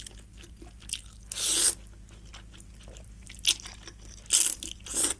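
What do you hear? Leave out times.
Close-miked eating of spicy instant ramen noodles: a dozen or so short, loud slurps.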